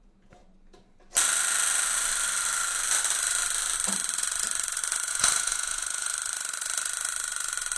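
Igniter of a GTD-350 helicopter gas-turbine engine firing a rapid, continuous train of sparks: a steady, harsh electric buzz that switches on suddenly about a second in.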